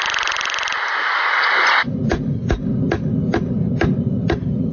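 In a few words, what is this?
hammer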